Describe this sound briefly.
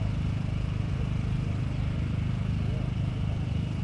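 Steady low rumble of a distant F/A-18C Hornet's twin jet engines as it flies in on landing approach, with faint bird chirps.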